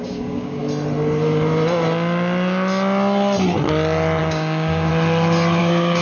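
Engine accelerating hard: its pitch climbs steadily, drops sharply at a gear change about three seconds in, then climbs again and stops near the end.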